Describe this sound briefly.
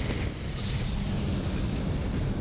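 Single-turbo BMW engine in a swapped Subaru WRX, heard loud from inside the cabin under acceleration with an open exhaust.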